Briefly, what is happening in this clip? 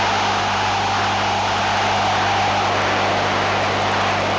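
Steady hiss with a low, constant mains-type hum from an old broadcast soundtrack, unchanging and without distinct events.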